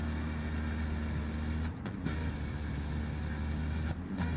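Small electric drill with a fine bit running steadily as it bores a hole through windshield glass at the crack, cutting down toward the plastic interlayer. The motor sound briefly breaks off about one and a half seconds in and again near the end.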